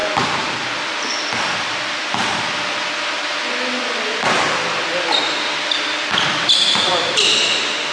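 A basketball bouncing on a hardwood gym floor: a few scattered bounces, then quickening dribbles over the last few seconds. Sneakers squeak on the floor during the footwork.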